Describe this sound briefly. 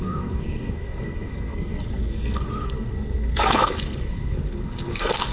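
Hands sloshing and splashing through shallow muddy water.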